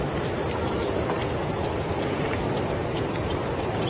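Steady high-pitched insect drone over a field, like crickets, with one short falling chirp near the end.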